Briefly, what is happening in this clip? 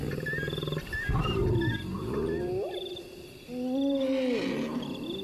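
Wild animals calling.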